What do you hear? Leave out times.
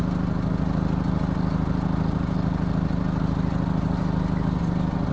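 Car engine idling, a steady low hum that does not change.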